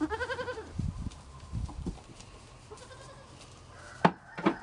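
A goat bleats once with a wavering, quavering call, followed by a few low thuds; a fainter short bleat comes near the middle, and a few sharp knocks sound near the end.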